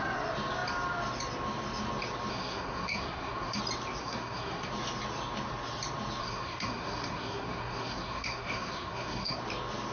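Marker pen writing on a plastic-covered paper chart: scattered light taps and short squeaks of the tip, with occasional sharper clicks of the markers held in the other hand. A faint steady hum runs underneath.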